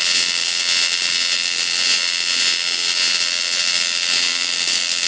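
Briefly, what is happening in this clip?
TIG welding arc giving a steady buzzing hiss as silicon bronze filler rod is fed in, brazing a crack in a cast iron fire grate.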